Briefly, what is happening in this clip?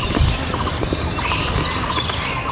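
Birds chirping.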